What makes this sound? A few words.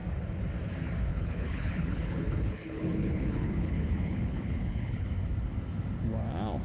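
truck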